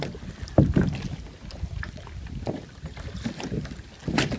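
A plastic kayak bumping and scraping against a wooden dock as a child climbs into it: a few irregular knocks, the strongest about a second in and near the end, over a low wind rumble on the microphone.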